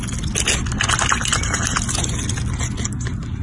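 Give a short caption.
A white domestic duck biting and tearing at romaine lettuce leaves, crisp crunching in quick clusters of snaps with short pauses between.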